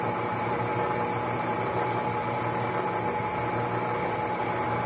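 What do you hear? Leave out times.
Vertical milling machine running.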